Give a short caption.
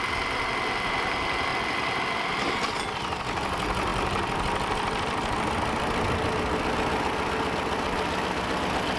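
An electric drill spinning a push lawnmower's small single-cylinder engine by its flywheel nut, its motor whine rising and falling, with brief stops.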